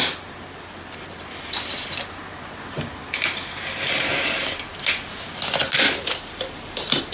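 Scattered light clicks and knocks of paint supplies being handled on a work table, with a soft rustle around the middle and one louder knock about five and a half seconds in.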